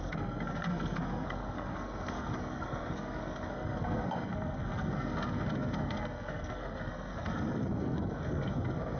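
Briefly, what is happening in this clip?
Heavy diesel engines running in a truck-loading yard, with wind buffeting the microphone.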